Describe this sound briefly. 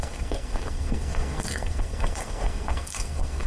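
Close-miked chewing and wet mouth sounds of a person eating rice khichdi and curried eggs by hand, full of irregular sharp clicks and crackles.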